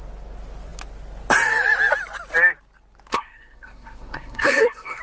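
A person's voice calling out twice in drawn-out, wavering, wordless calls, with a sharp click between them.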